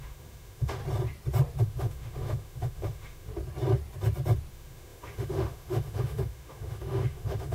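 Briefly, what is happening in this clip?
A fine-tip pen drawing on paper close to the microphone: many short, irregular scratching strokes as small doodle patterns are inked.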